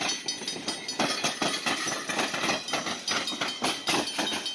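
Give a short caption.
1919 steam locomotive No. 107 passing close by.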